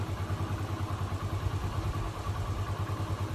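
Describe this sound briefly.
Motorcycle engine idling steadily with an even, rapid pulse.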